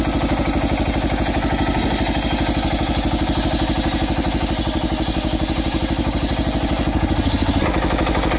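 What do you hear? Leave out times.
Homemade belt-driven table circular saw with a large blade ripping acacia timber, over the steady running of the engine that drives it. The cutting sound shifts a few times as the timber is pushed through the blade.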